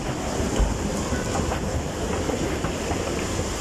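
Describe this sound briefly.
Steady rushing ambience of a large indoor shopping mall, with water running down an artificial rock waterfall and a constant wash of noise, under faint distant voices.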